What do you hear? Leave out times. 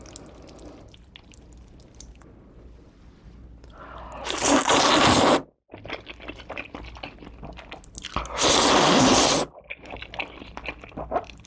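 Close-miked ASMR eating sounds of jajangmyeon: sauced noodles being mixed and lifted with chopsticks, wet sticky squelches and small clicks.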